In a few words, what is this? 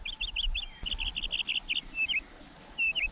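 baby bird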